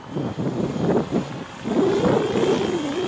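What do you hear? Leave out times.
Blade 700 X Pro electric RC helicopter in flight, its rotor and motor whine wavering up and down in pitch.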